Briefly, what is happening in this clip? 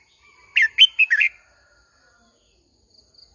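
Red-whiskered bulbul singing.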